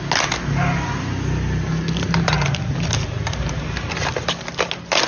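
Broken smartphones clattering and clicking against each other as a hand rummages through a pile of them, with two louder knocks, one just after the start and one near the end, over a steady low rumble.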